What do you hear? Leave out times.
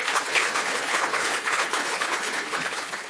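Audience applauding.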